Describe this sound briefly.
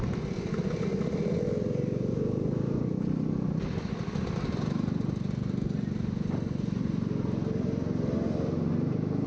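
Motor scooter engine running under way, recorded by a camera mounted on the scooter, with wind noise. The engine pitch rises and falls a few times as the throttle changes.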